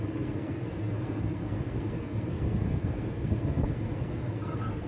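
Steady low drone of a crane's engine running during a lift, with a short knock a little under four seconds in.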